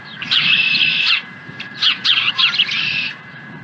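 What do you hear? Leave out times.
Ospreys calling from the nest.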